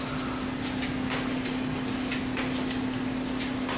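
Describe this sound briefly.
Close-up eating sounds.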